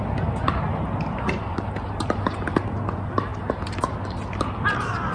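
Tennis balls being struck and bouncing on a hard court: irregular sharp pops of volleys off a racket and ball bounces, several a second, over a steady low outdoor rumble.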